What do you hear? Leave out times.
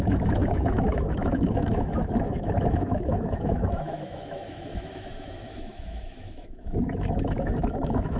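A scuba diver breathing through a regulator underwater.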